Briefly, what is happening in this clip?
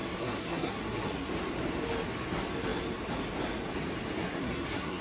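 New York City subway train running past the platform at speed.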